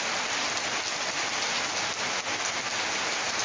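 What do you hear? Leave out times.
Heavy rain pouring steadily, a dense even hiss of rain falling on the ground, roofs and foliage.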